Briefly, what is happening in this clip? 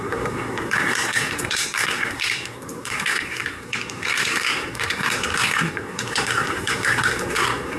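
Green-lipped mussel shells clattering against each other and the pot as they are added to a large pot of seafood-boil broth and pushed in with a plastic slotted spoon.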